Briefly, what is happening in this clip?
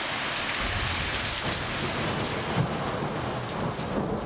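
Steady rain falling, fading in after a brief silence.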